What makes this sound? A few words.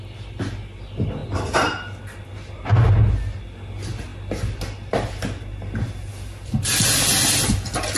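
water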